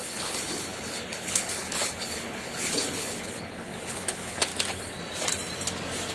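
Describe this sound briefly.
Scattered light clicks and rustling of a coaxial cable being pulled through a wall hole and looped by hand, over a faint steady background.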